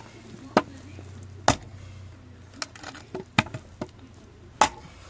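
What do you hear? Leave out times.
Chopping: about a dozen sharp knocks and cracks at uneven intervals.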